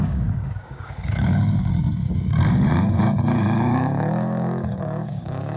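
1991 Subaru Legacy Turbo's turbocharged flat-four engine revving hard as the wheels spin in snow. The revs drop briefly about half a second in, then climb again and hold high before falling away near the end.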